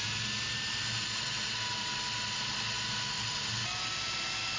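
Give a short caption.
Electric hand drill boring a hole into a carved wooden fishing-lure body.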